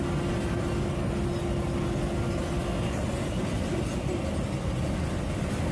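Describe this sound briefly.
Container freight wagons rolling past close by: a steady, loud rumble of steel wheels on the rails.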